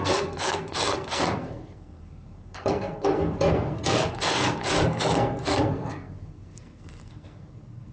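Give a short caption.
Cordless impact driver backing screws out of the dryer's sheet-metal upper frame plate, in five separate runs of rapid rattling with short pauses between them.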